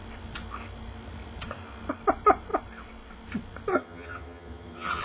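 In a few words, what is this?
biting food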